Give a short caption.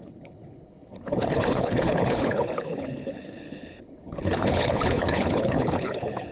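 A diver breathing underwater.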